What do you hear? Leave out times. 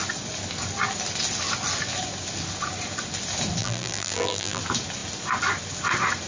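A knife cutting a tomato on a wooden chopping board.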